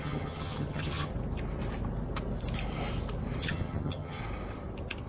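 A person quietly chewing a mouthful of Dippin' Dots frozen ice-cream beads, with a few faint sharp clicks, the clearest about three and a half seconds in and again just past five.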